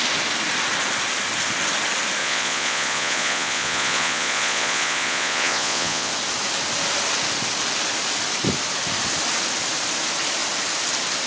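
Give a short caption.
Hurricane rain and wind, a steady rushing noise with no letup.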